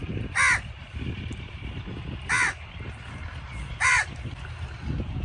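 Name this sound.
crow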